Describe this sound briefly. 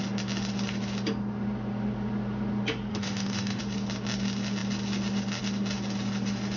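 MIG welder tack-welding a sheet-metal cab corner panel.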